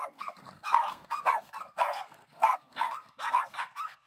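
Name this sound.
dog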